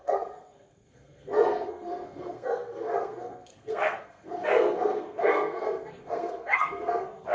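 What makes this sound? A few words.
dog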